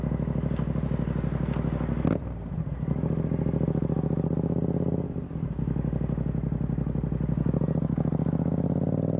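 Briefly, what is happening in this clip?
2023 Yamaha XSR700's 689 cc parallel-twin engine through an Akrapovic carbon full exhaust system with the dB killer removed, at low revs as the bike slows.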